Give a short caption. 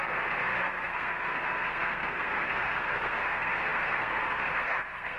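Steady radio static from the Apollo 11 lunar-surface voice downlink, thin and narrow-band like a voice radio channel, with a faint hum. A few clicks break it.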